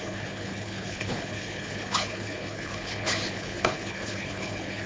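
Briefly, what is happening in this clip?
A steady low machine hum, with a few sharp knocks and taps scattered through it as the fish and knife are worked on a plastic cutting board.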